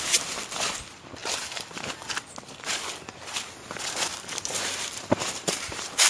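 Footsteps through dry leaves and garden vegetation, with a series of soft, irregular crunches and rustles.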